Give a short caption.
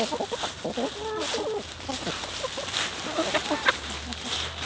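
Flock of chickens clucking, with many short calls overlapping one another amid scattered short clicks.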